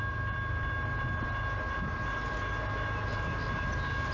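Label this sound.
train horn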